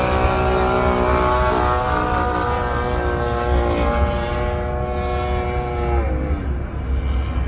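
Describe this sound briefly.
Radio-controlled model airplane's engine running steadily as the plane flies.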